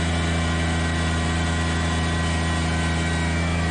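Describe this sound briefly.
Kubota BX sub-compact tractor's three-cylinder diesel engine running steadily while the tractor pushes snow with its front loader, with a faint whine gliding up and down now and then.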